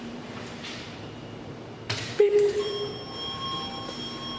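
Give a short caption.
Lift doors and a building corridor.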